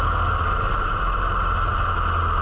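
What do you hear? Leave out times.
Rotax Max 125cc two-stroke kart engine heard onboard, running at reduced speed with its pitch rising and falling gently as the race is red-flagged.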